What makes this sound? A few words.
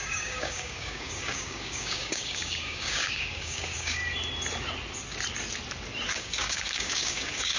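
ambience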